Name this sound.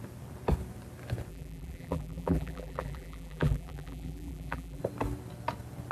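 plastic container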